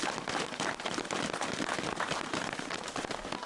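Crowd applause: a dense patter of many hand claps that thins out a little near the end.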